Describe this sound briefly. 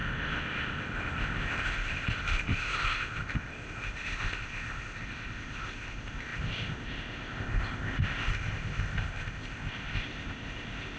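Skis hissing and scraping over hard-packed snow on a downhill run.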